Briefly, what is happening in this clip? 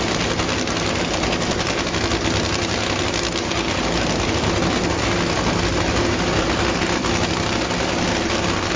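Supercharged nitromethane-burning drag racing V8 running with a loud, rapid crackling rattle.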